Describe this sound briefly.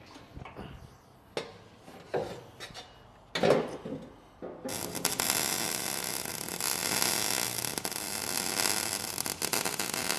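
A power tool cutting sheet metal to size in two long, loud runs.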